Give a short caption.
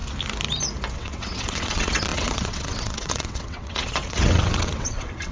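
Gouldian finches and other small finches bathing in a shallow dish of water: many quick wing flutters and splashes, with occasional short high chirps.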